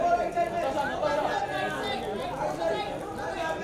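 Overlapping chatter of many voices: a crowd of press photographers talking and calling out at once, none clear enough to make out.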